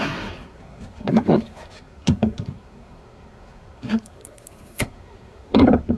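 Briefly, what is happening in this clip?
Hand-sanding a polyurethane side skirt extension.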